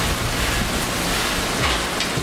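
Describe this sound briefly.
Sesame-crusted ahi tuna steaks searing in hot butter and oil in a non-stick pan: a steady, crackling sizzle.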